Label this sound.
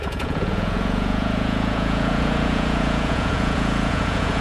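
generator engine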